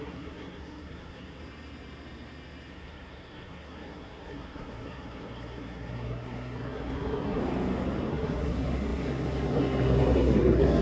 Insects sound, Cicadas sound, Beside the mountain road, Traffic Sound, Very Hot weather
Zoom H2n MS+XY